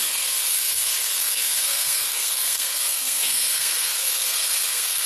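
Small fish frying in a wok, a steady sizzling hiss as the pieces are stirred with a metal spatula, with a few light ticks.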